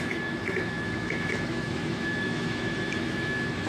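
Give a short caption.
Plastic clicks and snaps of a surface-mounted double light switch being fitted and closed into its box.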